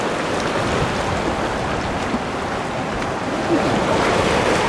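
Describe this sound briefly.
Sea surf washing against and over rocks: a steady rushing of water, with wind.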